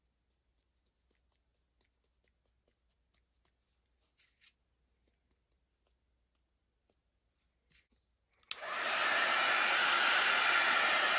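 A few faint taps, then about nine seconds in a handheld electric dryer switches on suddenly and runs with a loud, steady blowing noise, drying the wet watercolour paint.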